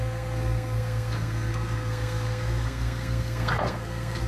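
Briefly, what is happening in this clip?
Hyundai crawler excavator's diesel engine running steadily, with a steady whine over the rumble, as it holds a steel trench-shoring panel on chains.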